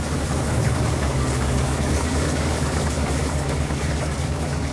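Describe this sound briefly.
GAM World Star combine harvester's diesel engine running steadily as it cuts and threshes standing rice: an even low drone with machinery noise over it.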